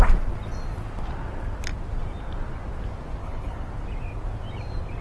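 A quick falling whoosh a fraction of a second in as a light spinning rod is cast, then wind noise on the microphone with a few short bird chirps.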